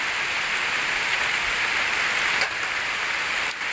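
Heavy rain pouring down steadily, an even, dense hiss with no let-up.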